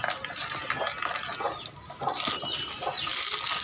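Clear plastic sheeting crinkling and rustling as a black rubber strip is stretched and wound round it to tie it over a bucket's mouth, in a run of short clicks with one sharper snap about two and a half seconds in.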